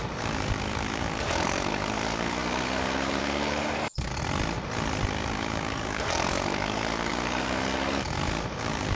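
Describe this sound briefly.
Tractor engine revving in repeated surges.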